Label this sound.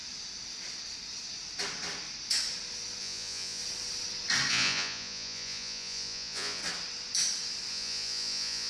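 espresso machine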